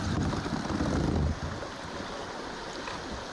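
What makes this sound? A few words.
fish splashing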